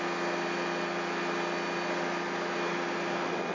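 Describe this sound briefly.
Powered parachute's engine and propeller running steadily in flight, a constant loud drone whose pitch holds level throughout.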